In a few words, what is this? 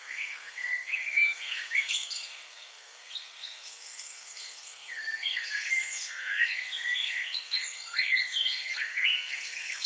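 bird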